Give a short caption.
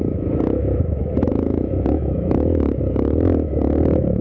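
Dirt bike engine revving up and down again and again as it claws over rocks, with frequent clattering knocks from the bike striking the ground.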